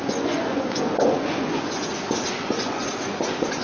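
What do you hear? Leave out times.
Felt-tip marker writing on a whiteboard: faint scratchy strokes with a few light taps as the tip meets the board.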